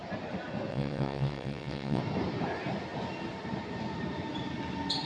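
SMRT C151 train arriving, its cars rushing past the platform screen doors with a loud rumble and clatter of wheels on rail. A steady whine from its GTO chopper traction equipment joins about three and a half seconds in.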